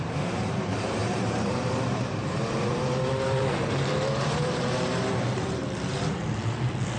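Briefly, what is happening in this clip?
Several compact-car engines revving and running at once, their pitches rising and falling against one another.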